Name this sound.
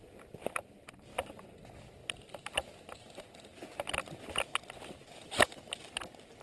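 footsteps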